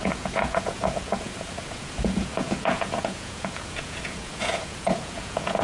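Miniature wooden rolling pin rolling over dough on a mat: a run of small, irregular clicks and taps, with a few sharper knocks.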